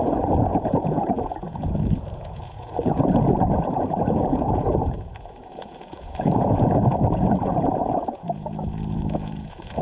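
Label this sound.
underwater water noise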